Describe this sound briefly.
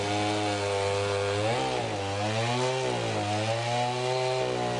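Stihl 029 two-stroke chainsaw.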